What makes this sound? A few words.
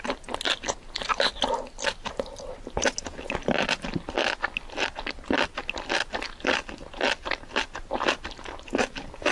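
chewing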